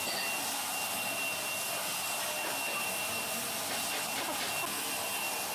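Steady hissing noise of a running machine, like a vacuum or fan, with a thin high steady tone over it and a few faint clicks.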